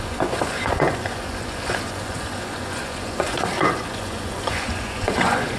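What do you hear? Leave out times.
Wooden spatula stirring shredded cabbage sabzi in a metal pot, with scattered scrapes and knocks against the pan over a steady quiet sizzle of frying.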